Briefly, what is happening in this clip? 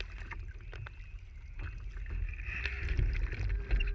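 Water rushing and slapping against the hull of a Lintel IOM radio-controlled sailing yacht as it heels through choppy water, heard from a camera on its deck, with a continuous low rumble of wind buffeting and many short splashes.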